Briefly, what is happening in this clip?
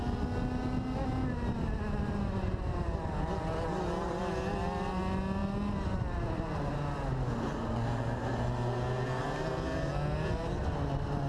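IAME Leopard 125cc two-stroke kart engine at racing speed, its pitch dropping as it slows for each corner and climbing back as it accelerates out, again and again.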